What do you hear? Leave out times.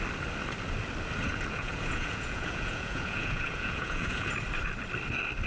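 Shallow river water running steadily over stones close to the microphone, with wind noise on the microphone.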